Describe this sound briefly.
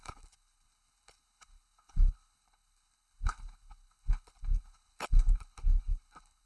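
Laptop battery pack being pressed and seated into its bay in an opened ASUS X553S.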